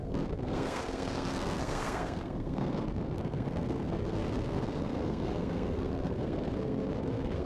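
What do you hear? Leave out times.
Sport motorcycle engine running at speed under heavy wind noise on the microphone.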